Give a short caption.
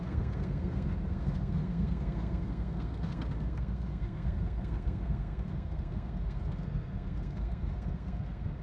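Automatic car wash heard from inside the car's cabin: water spraying and drumming on the windshield and body over a steady heavy low rumble.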